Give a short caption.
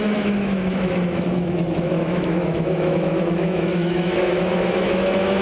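Onboard sound of a stadium stock race car's engine at racing speed.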